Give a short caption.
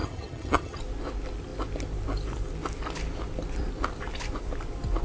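A person chewing food with the mouth closed, with irregular crisp clicks and small crunches.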